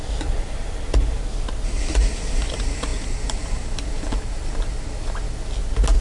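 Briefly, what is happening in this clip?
Topps Chrome baseball cards being flicked through and set aside one at a time: light ticks and clicks of stiff, glossy card stock.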